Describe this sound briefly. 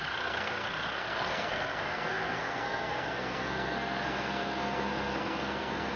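The RK 74 tractor's 74-horsepower turbo diesel engine runs steadily as the tractor drives about.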